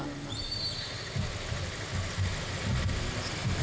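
Steady low rumble and hiss of background noise during a gap in speech.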